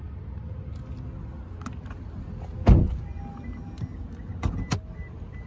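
A car door on a Toyota SUV shuts with a single heavy thud about three seconds in. Near the end come two sharp clicks of a door latch being worked.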